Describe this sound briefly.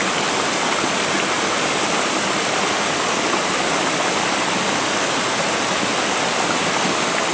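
Mountain river water pouring over a low stepped weir in small cascades: a steady, even rushing and splashing that never changes.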